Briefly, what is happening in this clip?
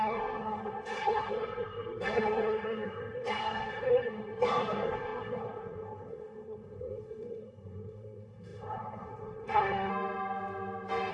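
Large Grassmayr-cast bronze church bells swinging and ringing, heard close up inside the bell tower.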